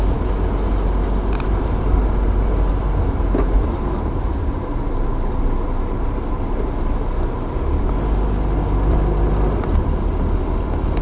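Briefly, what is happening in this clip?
Car cabin road and engine noise picked up by a windscreen dashcam while driving.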